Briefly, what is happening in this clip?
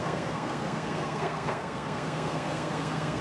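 Hardwood sawmill machinery running steadily: the log carriage and its hydraulics working a large oak log, over a constant machine hum.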